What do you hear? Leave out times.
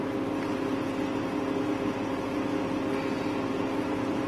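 Steady low mechanical hum.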